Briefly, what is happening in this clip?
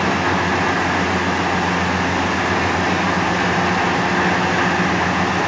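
Chakki atta flour mill running at full speed: its electric motor drives the mill through spinning V-belts, giving a loud, steady machine hum with a constant low drone and a rushing whir.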